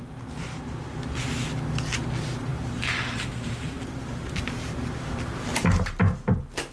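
A low steady hum, then several sharp knocks and thumps in the last two seconds as a tarot deck is picked up and handled against the table.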